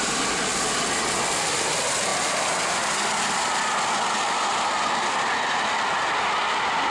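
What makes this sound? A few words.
steam train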